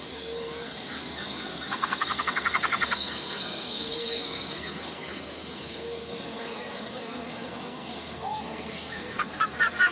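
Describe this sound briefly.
Loud animal calls in a few bursts.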